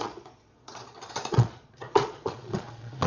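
Kitchen utensils being handled: a quick, irregular run of knocks and clatters, the loudest about one and a half seconds in.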